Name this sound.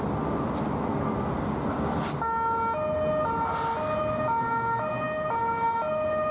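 police siren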